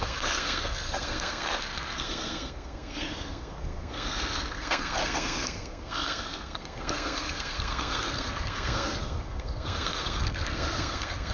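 Spinning reel being cranked in spells of a second or two with short pauses, retrieving line with a hooked trout on, over a steady low wind rumble on the microphone.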